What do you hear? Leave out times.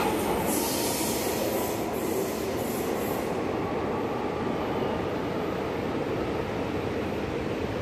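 São Paulo Metro train pulling out of the station: a steady rumble with a rising whine from the traction motors as it gathers speed, and patches of high-pitched hiss and squeal along the way.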